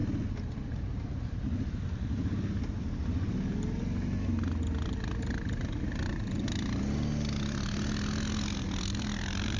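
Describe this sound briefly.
Quad bike engine running as it pulls along a muddy dirt track.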